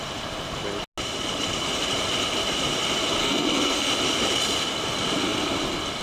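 Sea water surging and splashing up through a lava-rock blowhole, with a louder gush about three and a half seconds in. The sound drops out briefly about a second in.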